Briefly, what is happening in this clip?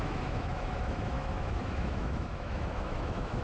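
Wind rushing over the camera microphone on a moving BMW F800 GSA motorcycle, with the bike's parallel-twin engine running underneath at cruising speed, its note drifting slightly as the throttle changes.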